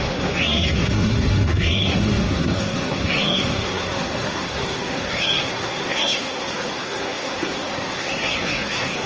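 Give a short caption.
Heavy rain falling steadily.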